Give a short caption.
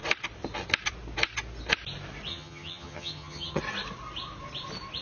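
A bird chirping in a quick series of short, falling calls.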